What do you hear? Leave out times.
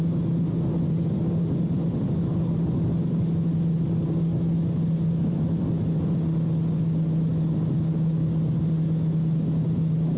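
2006 Suzuki GSX-R1000's inline-four engine running through a full carbon/titanium Yoshimura exhaust while cruising at steady revs.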